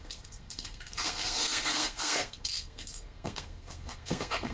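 Cardboard mailing box being cut open with a small blade: a run of scraping, rasping strokes along the cardboard, the longest a little over a second in, followed by shorter ones.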